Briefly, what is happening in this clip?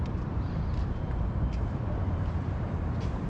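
Steady low rumble of city traffic, an even wash of vehicle noise with no single passing car standing out.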